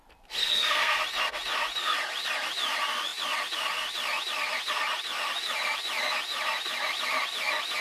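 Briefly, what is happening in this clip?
Cordless drill driving a hole saw into a wooden plank.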